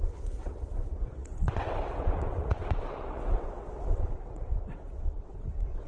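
Wind rumbling on the microphone, with rustling and crunching footsteps through dry field weeds; a louder, longer rustle swells up about two seconds in.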